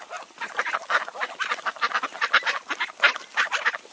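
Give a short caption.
A flock of ducks and ducklings calling, many overlapping quacks and calls at once.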